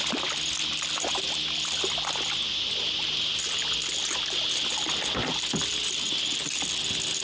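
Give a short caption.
A hooked palometa splashing and thrashing at the water's surface as it is reeled up beside a kayak and lifted aboard: irregular sharp splashes and slaps. A steady high insect buzz runs underneath.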